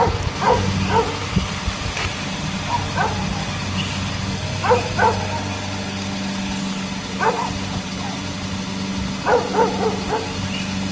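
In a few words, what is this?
dog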